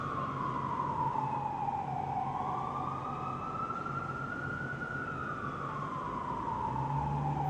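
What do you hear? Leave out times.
Fire engine siren on a 2007 Spartan Gladiator/Smeal pumper responding in traffic.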